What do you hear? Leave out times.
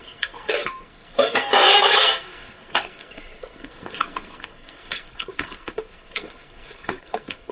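Stainless steel plates and bowls clinking and scraping as people eat rice by hand, with small clicks throughout and several louder clatters spread across the stretch.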